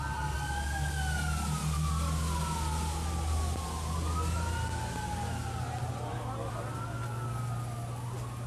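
Emergency-vehicle siren wailing: long sweeps that rise quickly and fall slowly, overlapping, over a steady low hum.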